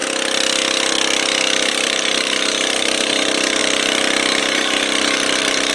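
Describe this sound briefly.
Stock garden tractor's engine running steadily at full throttle under load as it pulls a weight-transfer sled, with the sled's pan scraping through the dirt.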